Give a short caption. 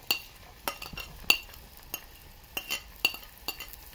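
Sharp clinks and scrapes of a utensil stirring in a pan.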